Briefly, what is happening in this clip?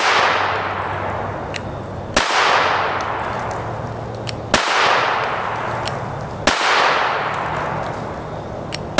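Beretta 950 BS Minx M4 pocket pistol firing CCI .22 Short 29-grain rounds.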